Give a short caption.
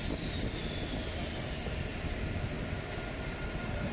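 Green CR200J Fuxing train pulling in along the platform, with a steady running rumble.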